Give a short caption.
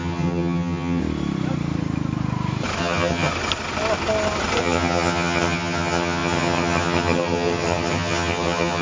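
A heavy vehicle's engine running steadily, with the voices of an onlooking crowd over it.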